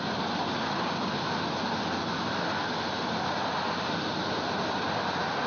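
Steady rushing outdoor background noise, even throughout, with no distinct knocks or calls standing out.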